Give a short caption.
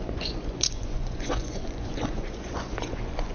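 Close-miked mouth sounds of a person biting and chewing a dumpling, with many irregular sharp clicks and smacks of the lips and mouth.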